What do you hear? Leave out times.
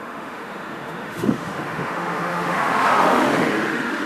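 Road traffic on a 40 mph dual carriageway: cars and vans drive past one after another, each pass swelling and fading, about six in all. There is a single sharp click late on.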